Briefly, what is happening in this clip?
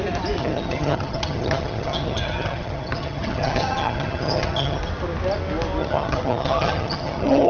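Football being kicked and bouncing on a hard outdoor court in a five-a-side game, sharp thuds scattered through, over players' shouts and calls.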